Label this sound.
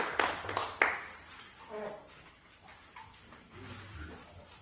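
audience applause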